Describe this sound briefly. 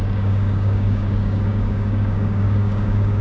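Steady road noise inside a moving car's cabin: a low rumble of engine and tyres on a wet road.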